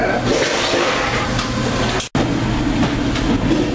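Steady hum and rumble of kitchen machinery, with indistinct voices underneath. The sound drops out abruptly for an instant a little over two seconds in.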